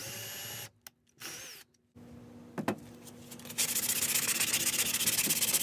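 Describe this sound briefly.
Power drill running a twist bit down through a wooden block in several stretches, a steady motor whine broken by abrupt stops.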